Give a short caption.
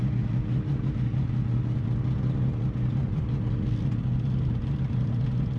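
Boat engine running at a steady speed, a constant low drone that does not change in pitch.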